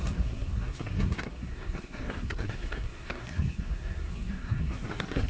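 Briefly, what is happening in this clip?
Transition Relay mountain bike ridden fast downhill without its battery: tyres rumbling over dirt and rock with frequent sharp clicks and rattles from the bike, over heavy wind rumble on the microphone.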